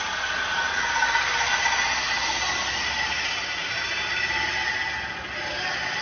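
Steady background noise of a car workshop: an even hiss with a faint steady hum, without clear impacts or changes.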